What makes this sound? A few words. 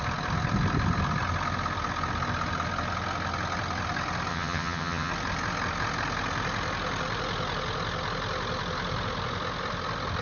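diesel engine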